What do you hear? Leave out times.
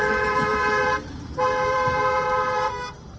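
Two-note vehicle horn honking.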